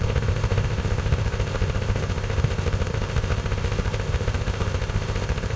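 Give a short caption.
Motorcycle engine idling steadily.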